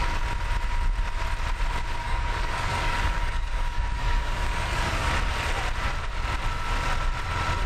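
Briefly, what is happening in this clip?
A McCormick tractor's diesel engine running steadily as it pulls a reversible plough through the ground, with a thin steady whine over the deep engine rumble for much of the time.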